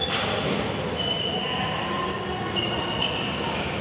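Echoing sports-hall sounds: a sharp thud about a third of a second in, then several short high squeaks of trainers on the hall floor as players move about.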